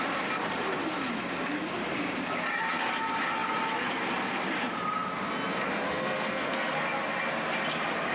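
Marion Model 21 electric shovel working: its electric motors and gearing run with a steady hum and clatter, and whining tones that rise and fall.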